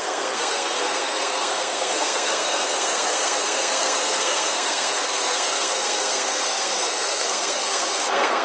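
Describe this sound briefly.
Steady rushing noise of ship's machinery and wind on the deck of an anchor-handling vessel.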